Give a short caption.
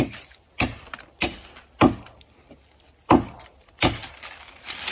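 Lamaca bushcraft axe chopping into the base of a small alder trunk.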